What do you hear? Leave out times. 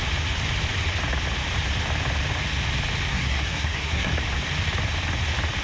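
NASCAR stock car's V8 engine running at speed on track, heard through a roof-mounted action camera as a steady low drone under heavy wind rush on the microphone. The lifts off the throttle and the return to full throttle through the corner barely come through.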